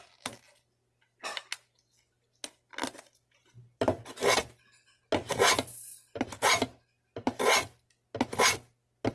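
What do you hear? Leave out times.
Rhythmic strokes of a hand tool worked over small wooden pieces, each a short rasping swish.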